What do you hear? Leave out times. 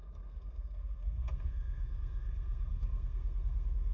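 A Volkswagen Vanagon's engine running with a steady low rumble.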